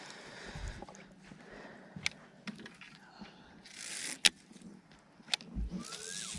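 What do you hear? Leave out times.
Fishing gear being handled on a boat.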